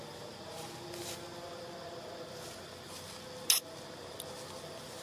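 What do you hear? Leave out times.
Steady drone of insects in the forest.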